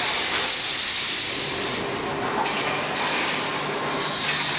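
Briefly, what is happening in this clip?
Multihead weigher packing line running: a constant low hum under a dense, even mechanical noise.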